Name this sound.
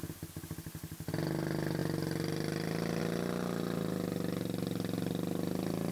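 motor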